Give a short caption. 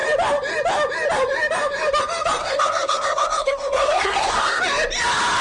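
A person's high-pitched, hysterical squealing and laughter, held almost without a break.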